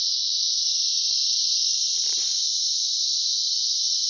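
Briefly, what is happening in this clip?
Cicadas singing in chorus: a steady, high-pitched, unbroken buzzing drone, with a few faint clicks underneath.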